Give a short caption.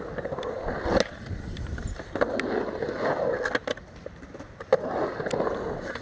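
Skateboard wheels rolling and carving through a concrete bowl: a steady rumble that swells and fades, with sharp clacks from the board scattered throughout.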